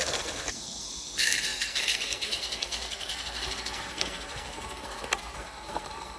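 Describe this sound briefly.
Small garden-railway trains running on outdoor track: a steady mechanical rattle from the locomotives and carriages, with one steaming small live-steam locomotive among them.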